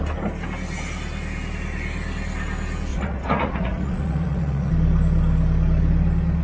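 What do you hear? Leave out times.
Cat backhoe's diesel engine running under load while the hoe digs, its level swelling and easing several times with the hydraulic work.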